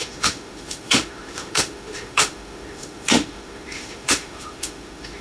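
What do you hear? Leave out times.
Baseball trading cards being flipped through by hand, each card giving a sharp snap as it is slid off the stack.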